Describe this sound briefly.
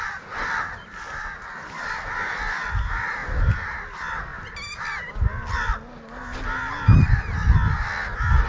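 A flock of crows cawing over and over, many calls overlapping.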